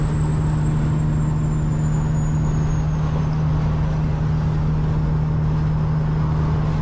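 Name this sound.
truck engine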